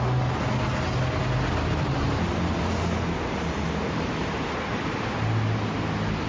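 City street traffic: a steady wash of road noise under the low drone of vehicle engines running.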